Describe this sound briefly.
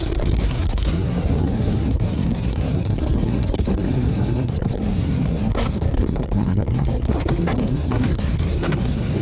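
Steady wind rush on the microphone of a motorcycle at road speed, over the steady running of a 2005 BMW F650CS's single-cylinder engine.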